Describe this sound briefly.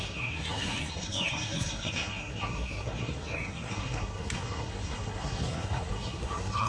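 Bird calls.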